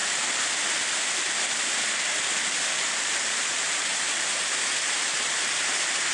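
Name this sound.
waterfall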